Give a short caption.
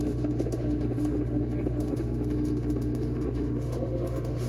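Aquarium filter running: a steady electrical hum over a light wash of moving water.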